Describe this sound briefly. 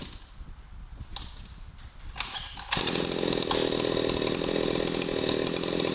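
Shindaiwa 352 two-stroke chainsaw (35 cc) running.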